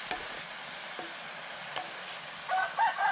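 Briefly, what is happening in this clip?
Frog meat sizzling steadily as it is stir-fried in a hot metal wok, the sizzle slowly dying down, with a few clicks of wooden spatulas against the pan.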